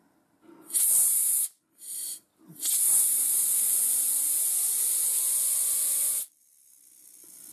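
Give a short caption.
Compressed air hissing in three blasts.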